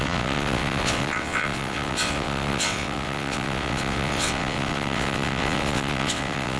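A metal ladle and chopsticks clinking against an aluminium pot, about ten light, irregular clinks, several with a short ring. Under them is a steady rushing noise of the kitchen.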